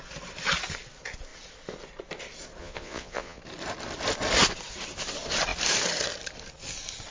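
Cardboard box being opened by hand: the flaps and lid scrape and rustle in irregular strokes, with a louder scrape a little past the middle, and the shredded paper filler crinkles.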